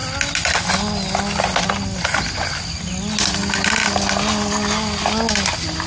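A child's voice making long wavering engine hums, a mouth imitation of a truck engine, as plastic toy trucks are pushed through loose dirt. There are short scraping sounds from the toys, loudest a little past halfway.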